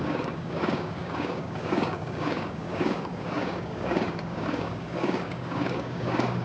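Riding noise from a ride along a bike lane: a steady low hum with a regular beat of pulses a little under twice a second.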